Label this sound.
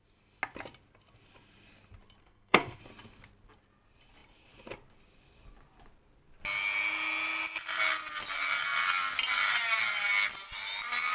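rotary tool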